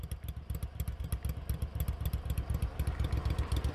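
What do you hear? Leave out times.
Ducati 900SS bevel-drive 864 cc air-cooled 90-degree V-twin engine running steadily, a fast even beat of exhaust pulses.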